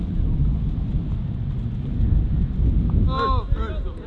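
Low, gusty rumble of wind buffeting the microphone on an open training pitch, with a man's voice calling out briefly near the end.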